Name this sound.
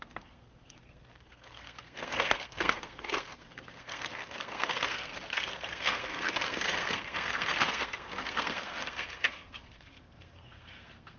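aluminium foil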